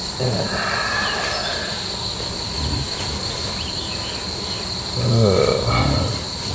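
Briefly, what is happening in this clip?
Night insects, crickets or katydids, chirring steadily at a high pitch.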